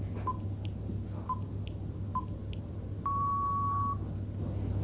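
Countdown timer beeping: three short beeps about a second apart, then a single longer beep a little over three seconds in, signalling that time is up.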